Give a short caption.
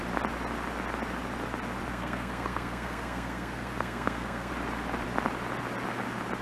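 Steady hiss of off-air television static with a low hum underneath and a few faint clicks scattered through it.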